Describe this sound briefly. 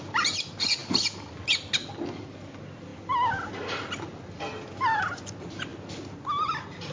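Baby macaques calling.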